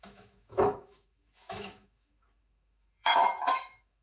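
Quartered rice cakes dropped by hand into a Thermomix's stainless-steel mixing bowl, a few light knocks, then a louder ringing clink of a glass bowl set down on the worktop a little over three seconds in.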